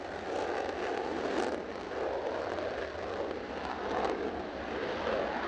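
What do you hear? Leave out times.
Mitsubishi F-2 fighter's F110 turbofan at full afterburner on takeoff.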